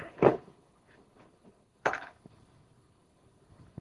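Plush toys being handled on plastic toy furniture: faint taps and knocks. A brief child's vocal sound at the start and a short burst about two seconds in stand above them.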